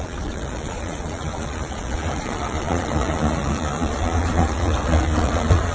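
Steady rush of water from a pool's waterfall feature spilling into the pool, with a low rumble that grows stronger in the second half.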